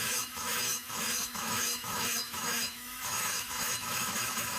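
Hand-held rotary grinder running steadily with a small bit grinding inside the intake port of an Echo CS-670 chainsaw's aluminium cylinder, worked toward the port's edge. The grinding rises and falls in short strokes about twice a second over the tool's steady motor hum.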